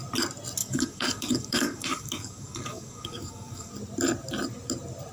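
Metal spoon clinking and scraping against a small ceramic bowl while mashing a coarse, lightly oiled spice mix. Irregular taps and scrapes, busiest in the first two seconds and a few scattered ones later.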